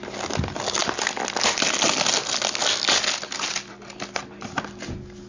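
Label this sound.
shrink wrap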